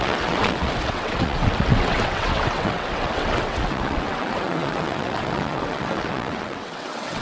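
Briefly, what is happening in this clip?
Fast shallow river water rushing around a canoe.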